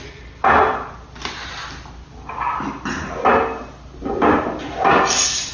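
Glass jar of homemade almond milk handled on a kitchen countertop: a sharp knock about half a second in, then several lighter knocks and clinks, with a short rushing sound near the end.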